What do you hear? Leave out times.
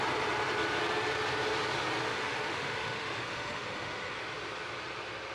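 MRT300-series diesel railcar pulling away from the platform.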